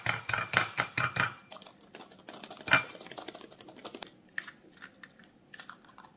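Wire whisk and egg clicking against a small glass bowl as the egg is forced onto the whisk's wires to crack it: a quick run of about nine taps, a sharper clink about two and a half seconds in, then a few lighter taps.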